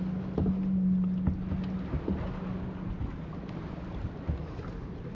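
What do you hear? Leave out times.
Plastic kayaks and paddles knocking now and then on the water, with wind on the microphone.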